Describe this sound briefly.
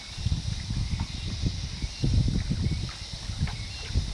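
Stand-up paddle strokes dipping and pulling through calm water, with water lapping around the board, under low gusts of wind on the microphone.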